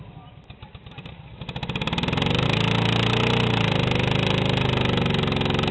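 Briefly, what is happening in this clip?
A vehicle engine running close by and being revved up and down, loudest in two long stretches with a dip between them.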